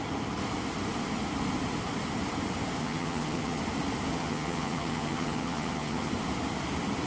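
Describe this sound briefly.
Small waterfall pouring over a rock ledge into a shallow pool: a steady, even rush of falling water.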